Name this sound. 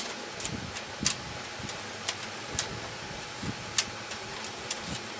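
screwdriver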